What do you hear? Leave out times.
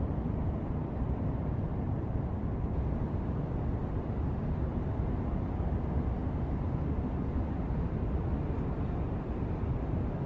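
Steady low rumble of a running vehicle engine, holding an even level throughout.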